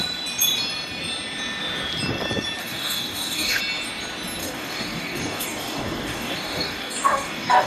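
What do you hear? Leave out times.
Porch wind chimes ringing on and on, a jumble of high, overlapping tones, as gusty wind comes and goes. Several louder rushes of wind swell and fade.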